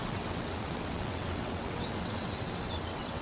Soundscapes > Nature
A morning recording at Croxall Lakes, Staffordshire.